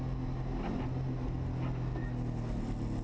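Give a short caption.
Subaru Impreza rally car's turbocharged flat-four engine heard from inside the cockpit, revving hard and dropping back again and again through the gear changes, on a car running without third gear.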